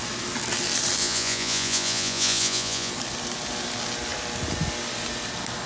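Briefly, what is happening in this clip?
Food sizzling steadily on a hot flat-top griddle.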